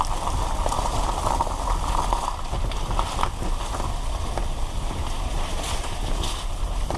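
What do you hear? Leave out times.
Car driving on a wet road in the rain.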